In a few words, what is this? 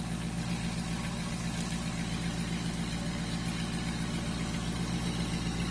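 car engine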